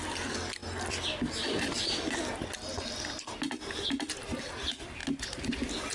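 Wet, open-mouthed chewing and lip smacking of curry and rice, with the squelch of a bare hand mixing oily rice and gravy on a plate; many short sharp clicks and smacks come in quick succession.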